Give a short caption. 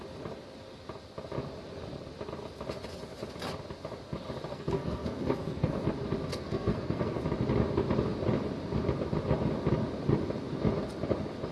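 Distant fireworks display.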